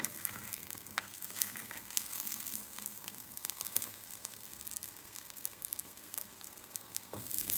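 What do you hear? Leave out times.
An omelette sizzling in hot oil in a black frying pan, with steady crackling and now and then the scrape of a wooden spatula working under it and lifting it.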